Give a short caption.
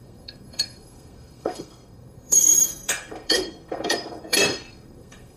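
Steel steering gear sector of a riding mower clinking and knocking against the mower's frame and steering link as it is worked free and lifted out. A few light clicks come first.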